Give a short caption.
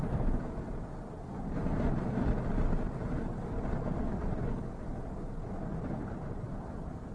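Strong gusting wind buffeting a car, heard from inside the cabin: a continuous rumble that swells and eases in waves.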